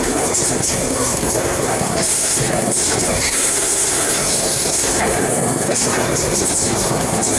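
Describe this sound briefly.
Automatic blister packing machine running.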